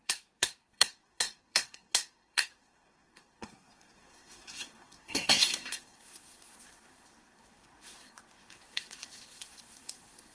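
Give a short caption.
Hammer blows on metal, knocking at a stuck part of a scrapped computer monitor: scattered sharp clinks.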